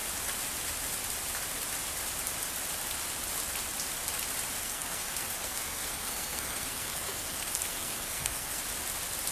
Sound effects > Natural elements and explosions
020525 2240 ermesinde chuva telefone 02
Friday, May 2nd Around 10:40 pm In Ermesinde Rain (fx-n) Cell phone microphone Recorded outdoors, close to the sound source 020525_2240_ermesinde_rain_telephone_02
field-recording, nature, rain